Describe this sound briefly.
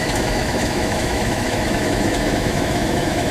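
HO-scale model log train rolling slowly past, giving a steady engine-like hum.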